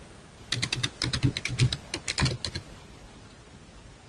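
Computer keyboard typing: a quick run of about a dozen keystrokes over roughly two seconds, starting just under a second in.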